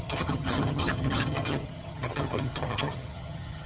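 Irregular clicks and scraping from hand-tool work on the truck's underside, busiest in the first couple of seconds and then sparser.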